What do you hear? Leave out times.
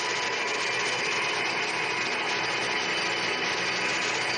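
Centre lathe running steadily with its chuck spinning while a single-point tool, fed in by hand on the carriage and cross slide, cuts a U-shaped groove into a metal bar: an even machine whir with several steady tones.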